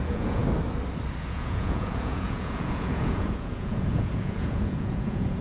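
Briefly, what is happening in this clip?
Big-rig diesel truck engines running and moving slowly across a lot, in several short clips joined by sudden cuts.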